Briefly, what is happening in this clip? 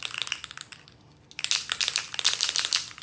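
Aerosol spray can sprayed in several short hissing bursts.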